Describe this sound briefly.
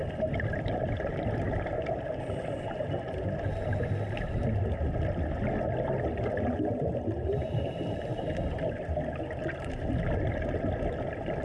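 Underwater sound recorded on a scuba dive: a steady rumble of water and bubbles.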